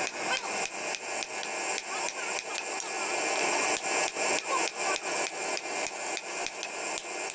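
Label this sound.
hammer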